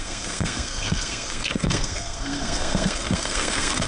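Electric downhill bike rattling and jolting over rough, uneven field ground: irregular knocks and clatter from the bike's frame and parts, with tall grass brushing past.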